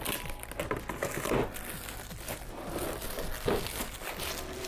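Plastic packaging crinkling and crackling as it is handled and pulled open, with two louder crackles, about one and a half seconds in and a couple of seconds later.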